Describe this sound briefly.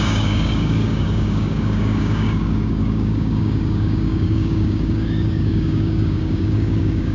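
Car engine running steadily at idle.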